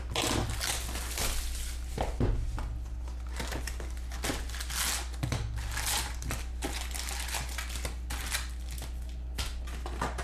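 Foil trading-card pack wrappers crinkling and a cardboard hobby box being handled as a box of 2015 Topps Platinum football cards is opened and its packs are pulled out, in many small irregular crackles with a light knock about two seconds in. A low steady hum runs underneath.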